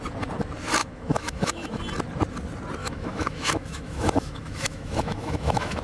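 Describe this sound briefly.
Hands handling a plastic LED video light panel and its fittings: irregular clicks, taps and light scrapes, a few of them sharp, over a faint steady low hum.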